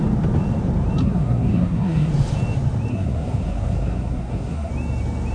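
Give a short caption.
Car engine and road noise heard from inside the cabin as the car slows towards a level crossing.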